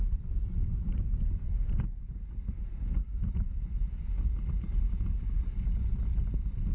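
Onboard sound of a Power Racing Series electric ride-on car (a modified toy Jeep) at race speed: heavy wind buffeting on the microphone over the car's rattle. Two sharp knocks come about two and a half and nearly three and a half seconds in.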